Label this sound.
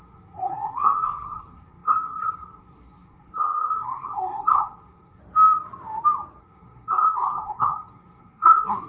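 whistling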